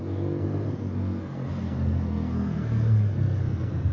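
A motor vehicle engine running loudly with a low, uneven hum.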